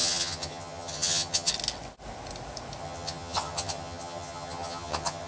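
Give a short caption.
Hard plastic parts of an HG Agrissa Gundam model kit clicking and scraping as they are handled and snapped into new positions by hand, in scattered short bursts over a faint steady background hum.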